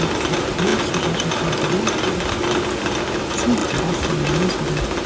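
Steady rain falling on trees and pavement, with a low hum underneath that wavers up and down in pitch.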